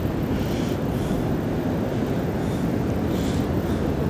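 Wind buffeting the microphone, a steady low rumble with no breaks.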